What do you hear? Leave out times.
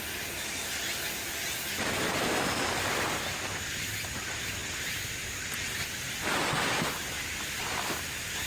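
Tent canvas and a nylon groundsheet rustling as they are handled, in two louder bursts.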